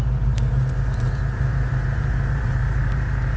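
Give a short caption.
Steady low hum of an idling vehicle engine, even throughout.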